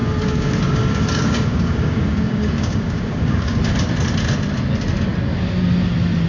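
Steady rumbling ride noise inside a moving vehicle, with brief rattling clicks now and then.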